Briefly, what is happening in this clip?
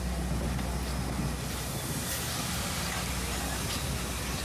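Steam-hauled passenger train rolling past.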